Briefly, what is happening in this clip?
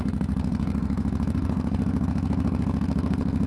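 Yamaha V Star 1300's V-twin exhaust running steadily as the motorcycle rides, heard close to the exhaust.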